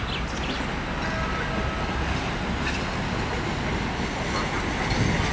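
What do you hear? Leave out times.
PKP class SU45 diesel locomotive hauling passenger coaches past at close range.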